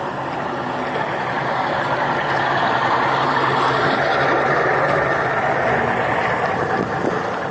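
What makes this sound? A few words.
boat engine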